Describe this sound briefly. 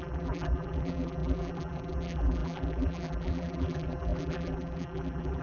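A Mitsubishi J-series escalator, installed in 1996, running under a rider with a steady low hum from its drive and moving steps.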